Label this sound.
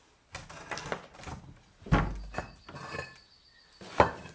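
stone tiles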